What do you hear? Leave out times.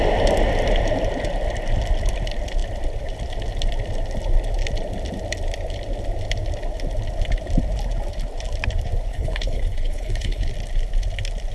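Underwater ambience heard through a handheld camera's waterproof housing.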